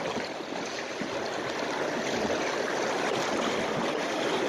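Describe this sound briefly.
Water rushing and splashing through a log flume ride's trough as the log boat floats along, with scattered small splashes.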